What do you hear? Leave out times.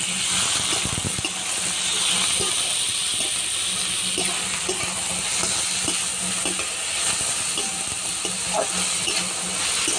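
Chopped vegetables (carrot, peas, cabbage, tomato) sizzling in hot oil in a kadai, with a flat metal spatula scraping and clicking against the pan as they are stirred.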